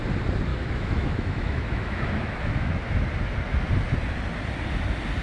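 Atlantic surf breaking and washing in foam over shoreline rocks, a steady rushing, with wind buffeting the microphone in low rumbles.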